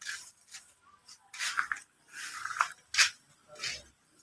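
Several short, scratchy sounds of hand work, spaced irregularly with quiet gaps between them.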